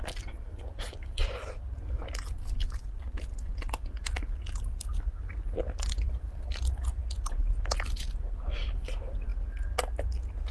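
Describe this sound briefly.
Close-miked eating of a filled pastry: bites, chewing and crunching, with many short wet mouth clicks and crackles at an uneven pace. A steady low hum runs underneath.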